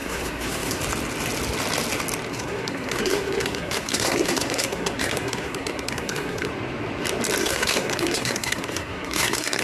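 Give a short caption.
Crinkling and crackling of packaging being handled, irregular and on and off.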